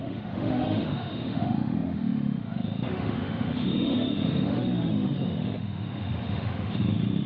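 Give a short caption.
Motorcycle engine revving up and down during stunt riding.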